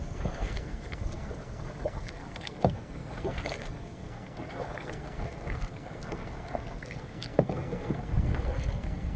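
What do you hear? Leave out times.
Kayak paddle strokes dipping and splashing as the boat moves through flooded marsh grass, with scattered knocks and brushing from the paddle and hull and a low wind rumble on the microphone.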